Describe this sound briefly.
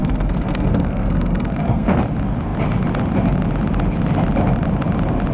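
Running noise heard inside a local train travelling at speed: a steady low rumble of the wheels on the rails, with a few faint clicks now and then.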